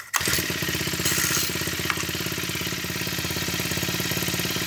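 Honda GX25 25 cc four-stroke OHC trimmer engine pull-started on its recoil cord. It catches about a third of a second in, the light pull helped by its automatic decompression, and then runs at a steady idle.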